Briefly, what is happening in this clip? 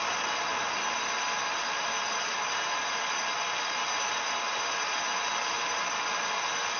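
Station platform electric bell ringing continuously, the signal given while a train stands at the platform before it departs.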